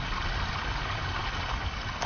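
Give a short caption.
River water running steadily past a concrete bank.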